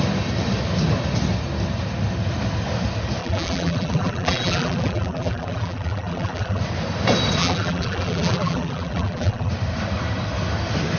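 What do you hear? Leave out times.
Trash train of flatcars loaded with waste containers rolling past: a steady rumble of steel wheels on rail with irregular clicks and knocks as the wheels cross rail joints.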